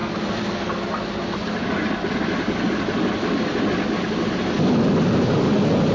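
Propeller aircraft piston engines running, a loud rumble that grows louder and steps up about four and a half seconds in.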